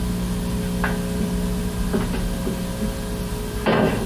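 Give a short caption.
Mallet blows while laying wood plank flooring, knocking the boards tight and striking a flooring nailer: about five separate sharp knocks.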